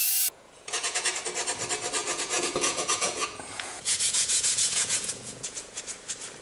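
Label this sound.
angle grinder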